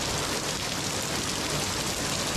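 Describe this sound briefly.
Steady rain falling, an even hiss of many drops with no letup.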